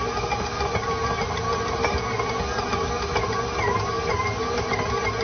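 KitchenAid stand mixer motor running steadily, working a stiff sweet-bread dough in its steel bowl, with a slightly wavering whine over a steady hiss.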